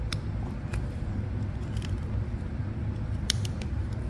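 Knife whittling a thin stick of wood: a few short, crisp slicing clicks as the blade cuts, the sharpest about a third of a second in and about three and a half seconds in, over a low steady hum.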